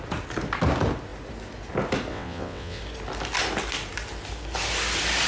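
Paper gift bags and gift-wrap paper rustling and crinkling as they are handled and pulled open, with scattered light knocks, a thump about half a second in, and a longer stretch of rustling near the end.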